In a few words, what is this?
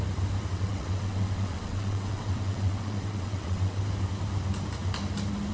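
laptop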